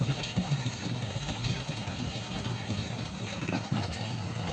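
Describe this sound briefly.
A steady stream of water gushing from a hose into the neck of a plastic jerry can, filling it. A 24 V DC water pump drives the flow.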